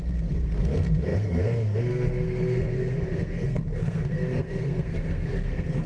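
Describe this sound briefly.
Racing jet ski's engine heard from a camera mounted on the craft, running at high speed and revving up and dropping back again and again, with the rush of water spray.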